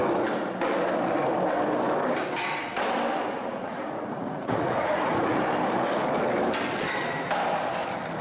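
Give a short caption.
Skateboard wheels rolling over a concrete parking-garage floor in a steady, echoing rumble.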